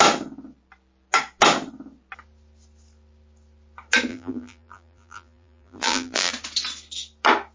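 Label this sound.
rotary tool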